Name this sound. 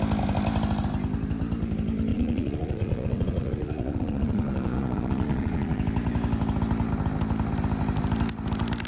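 chainsaw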